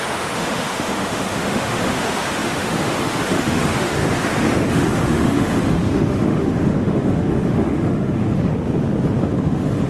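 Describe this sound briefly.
Small surf washing and breaking on a sandy beach, a steady rushing hiss, with wind buffeting the microphone.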